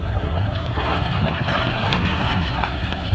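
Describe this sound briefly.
Small motorboat's engine running steadily at idle, a low rumble under the sound of water.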